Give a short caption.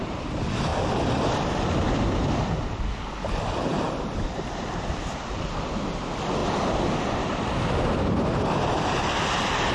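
Sea surf breaking and washing up a shingle beach, the rush rising and falling with each wave, with wind buffeting the microphone.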